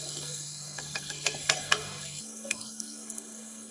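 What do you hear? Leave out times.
Potato fries sizzling in hot oil in a deep pan.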